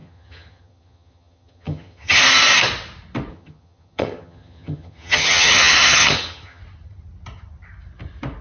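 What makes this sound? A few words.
power drill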